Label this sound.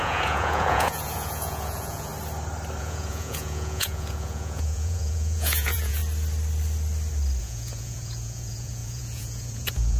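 fishing reel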